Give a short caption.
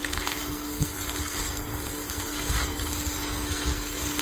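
Fried rice sizzling in a pan while it is stirred and turned with a metal spatula and a fork, the utensils knocking and scraping against the pan. A steady hum runs underneath.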